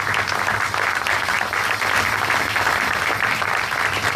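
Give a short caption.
Theatre audience applauding steadily, many hands clapping at once at an even level with no let-up.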